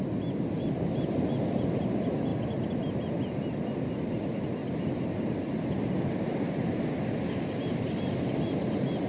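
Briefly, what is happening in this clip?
Ocean surf breaking on a sandy beach.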